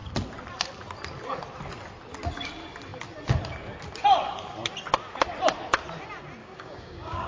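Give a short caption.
Table tennis ball clicking off the paddles and the table in quick exchanges, coming in several runs of sharp clicks. Voices speak at intervals in between.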